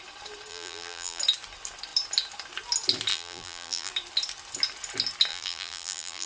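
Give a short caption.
Egg-coated chicken-mince and potato kebabs shallow-frying in hot oil: a light, steady sizzle with scattered sharp pops and crackles.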